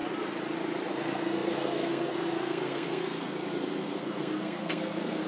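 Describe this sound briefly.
Steady drone of a motor running.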